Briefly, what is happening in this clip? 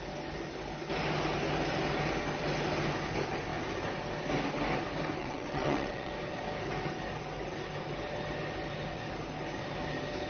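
Fabric laser cutting machine running as its head cuts printed sportswear panels.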